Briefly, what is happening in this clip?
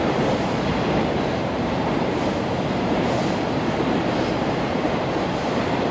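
Electric freight train of container wagons passing at close range: a steady rumble with the clatter of wheels over rail joints.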